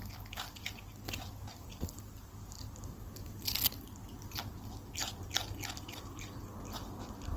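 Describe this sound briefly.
Common brushtail possum biting and chewing a slice of fresh red capsicum: faint, irregular, sharp crunches of the crisp flesh throughout.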